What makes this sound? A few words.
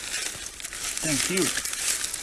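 reed bundle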